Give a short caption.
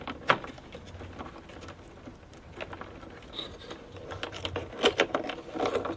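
Clicks and rattles of wiring and plastic connectors being handled and unclipped from an amplifier board.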